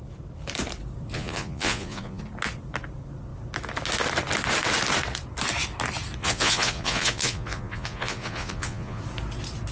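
Crinkling of a plastic food or treat bag held in the hand: a few single crackles, then a dense spell of rustling from about three and a half to seven seconds in, shaken to lure a dog closer.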